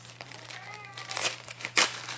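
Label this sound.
mailing envelope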